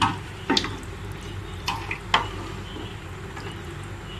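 Wooden spoon stirring rice in chicken stock in a cooking pot: soft liquid sloshing broken by about five light, sharp taps.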